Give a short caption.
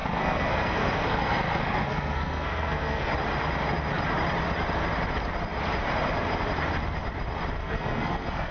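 Steady low rumble of a car driving slowly, its engine and road noise heard from on the car itself.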